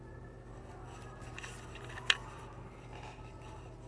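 Pencil scratching faintly on paper as it writes, with one sharp click a little over two seconds in, over a steady low room hum.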